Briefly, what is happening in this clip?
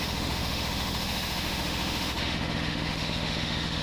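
Large table-mounted circular saw running and ripping jackfruit-wood boards: a loud, steady mechanical drone of the saw and its drive, with small shifts in its low tone as the blade takes the wood.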